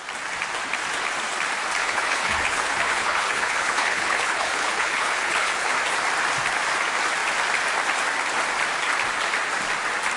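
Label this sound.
applause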